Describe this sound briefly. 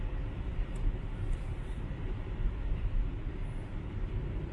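Road and engine noise heard inside a moving car's cabin.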